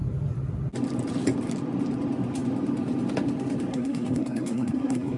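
Fine wire-mesh sieve shaken and tapped over a bowl to sift flour: a rapid, even rattle of light ticks.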